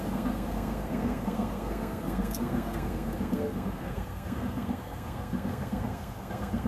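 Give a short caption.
Intermodal container freight wagons rolling past on the rails.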